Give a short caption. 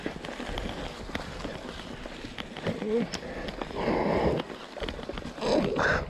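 Mountain bike rolling over a rough trail, with a steady clatter of small knocks and rattles.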